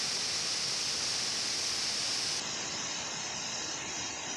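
Waterfall on a river in spate after rain: a loud, steady roar of whitewater pouring through a rocky gorge, turning slightly duller about halfway through.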